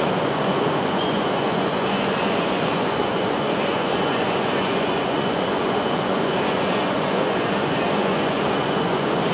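E5 series Shinkansen creeping in at very low speed toward a stationary E6 series Shinkansen to couple, with a steady loud rush of train running and equipment noise. A faint high squeal comes in near the end.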